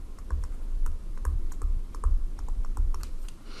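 Stylus tapping and scraping on a tablet screen while a word is handwritten: a string of light, irregular taps with faint low thumps.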